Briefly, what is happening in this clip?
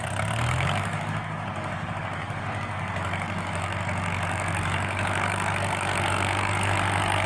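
Ford 6640 tractor's diesel engine running hard through its tall straight exhaust stack while its front blade pushes soil. The engine note swells and eases as the load changes.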